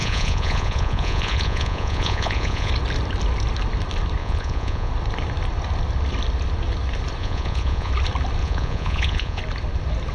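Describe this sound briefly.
Pool water sloshing and splashing as a person moves through a shallow inflatable pool and settles onto an inflatable lounger.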